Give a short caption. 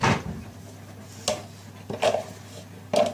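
Raw potato sticks and kitchenware handled by hand.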